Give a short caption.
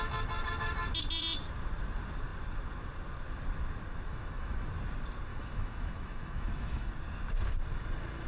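Motorcycle riding along a highway in traffic: steady wind and road noise with the engine running underneath.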